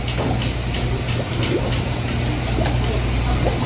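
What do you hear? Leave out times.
Kitchen knife cutting raw fish on a plastic cutting board.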